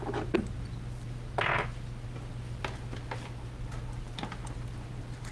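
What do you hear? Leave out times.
Steel pliers and hand tools clinking and set down on a wooden workbench.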